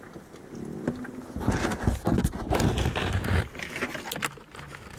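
Handling noise inside a car: rustling and scattered knocks as the camera is picked up and moved about, with two sharp clicks about four seconds in.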